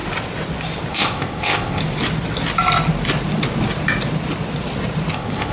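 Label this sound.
eating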